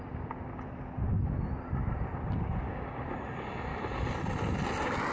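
Wind buffeting the microphone, then an electric 1/8-scale Ofna LX buggy with a brushless motor on a four-cell LiPo closing in and passing close near the end, a rising hiss of its tyres on gravel.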